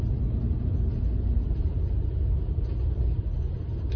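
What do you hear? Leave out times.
Steady low rumble of a double-decker bus cruising at highway speed, heard from inside on the upper deck.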